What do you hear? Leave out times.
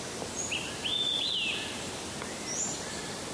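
Wild birds calling in woodland over a steady faint hiss.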